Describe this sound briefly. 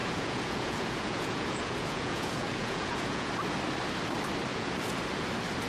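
Steady, even outdoor background hiss with a few faint clicks.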